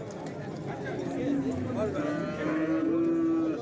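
A cow mooing: one long, steady low call lasting about a second and a half, starting about halfway through.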